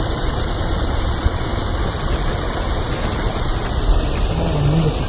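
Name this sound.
ambient noise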